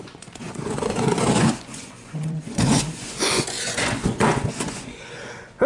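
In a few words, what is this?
sneeze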